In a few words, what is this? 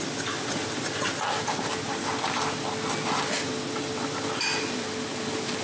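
puppies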